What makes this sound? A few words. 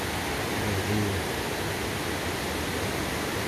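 ambient noise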